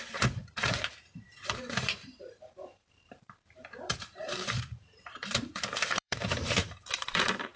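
Kraft gift-wrap paper rustling and crinkling in short scratchy bursts as a craft knife slits the tape on a small parcel, turning into steadier rustling as the paper is unfolded near the end. A sharp tap about seven seconds in as the knife is set down on the cutting mat.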